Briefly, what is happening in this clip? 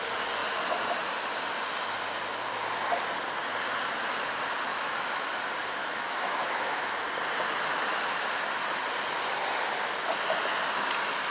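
Steady rumble of road traffic and railway-station ambience, with a few faint clicks.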